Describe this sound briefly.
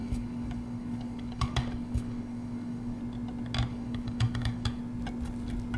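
Steel engraving knife cutting into a stone seal held in a brass carving vise: clusters of short, scratchy clicks as the blade chips the stone, with pauses between strokes. A steady low hum runs underneath.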